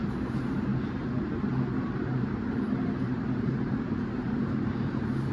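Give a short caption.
A steady low hum runs without change, with a few faint clicks over it.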